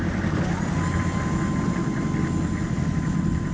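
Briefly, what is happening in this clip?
The 6.5-litre V8 diesel engine of a 1998 GMC Sierra 3500HD pickup idling steadily.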